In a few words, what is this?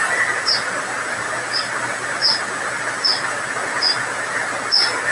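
background noise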